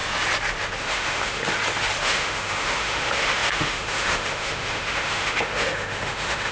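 Soft rustling and crinkling of a paper towel being handled and wiped, with a few faint clicks.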